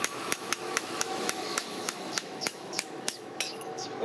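Small farrier's hammer driving nails through a steel shoe into a bull's hoof: quick, regular sharp taps, about three to four a second.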